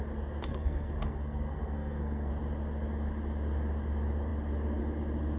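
Steady low background hum with a few faint steady tones, with two faint clicks about a second in.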